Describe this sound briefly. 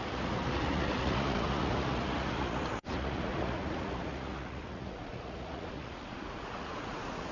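Surf washing over a rocky shore, with wind buffeting the microphone.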